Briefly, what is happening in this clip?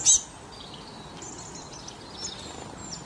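A small songbird calling: three bursts of four or five quick, very high chirps, each sliding down in pitch, with a few softer high notes between them.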